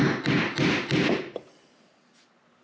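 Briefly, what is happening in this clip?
Hammer blows on a screwdriver used as a punch, staking the metal over a bearing to keep it in its seat in the linear actuator motor's end housing.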